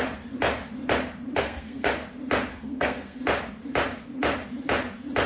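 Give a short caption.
Jump rope skipping.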